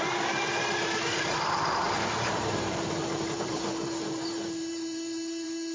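Detroit Diesel 6-71 two-stroke diesel being cranked over by its starter without firing, turning over to draw fuel up to the filter. A steady whine runs under the cranking noise, which eases about four and a half seconds in.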